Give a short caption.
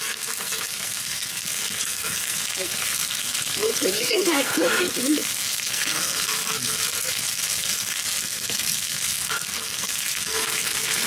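Masala-coated Indian mackerel shallow-frying in hot oil in a wide metal pan, a steady sizzle throughout, with occasional scrapes and clicks of a metal spatula as the fish are lifted and turned.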